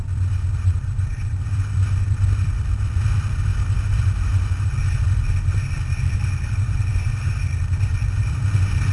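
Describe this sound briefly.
Sports car being driven with a steady low engine drone and road noise.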